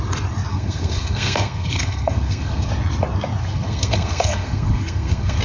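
Nylon webbing belt being worked through the slots of a plastic tackle box: faint rustling of the strap with scattered plastic clicks, the sharpest about one and a half seconds in, over a low steady hum.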